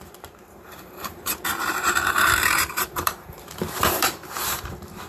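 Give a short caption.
Snap-off utility knife blade cutting a clear plastic blister away from a cardboard toy-car card: irregular scrapes, crackles and clicks of the plastic, with a few longer scraping strokes.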